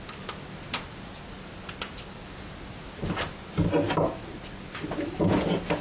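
Mejina fish fillets and a kitchen knife handled on a plastic cutting board. A few faint ticks come first; from about three and a half seconds in there is a run of soft knocks and slaps as the fillets and knife are moved about. The loudest knock falls a little past halfway.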